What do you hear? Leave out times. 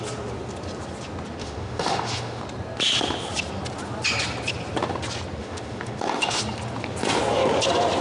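Tennis rally on a hard court.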